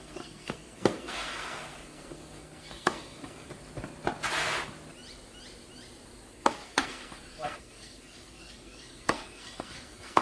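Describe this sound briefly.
Tennis rallies.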